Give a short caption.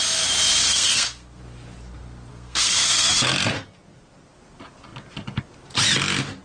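A cordless drill pre-drilling pilot holes in a plywood subfloor, and a Makita cordless impact driver driving screws. There are several short runs.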